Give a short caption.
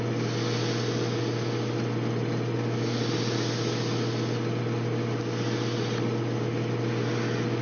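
Atlas 618 lathe running at a steady hum while an abrasive block is pressed by hand against the spinning ball-turned bolt-handle knob.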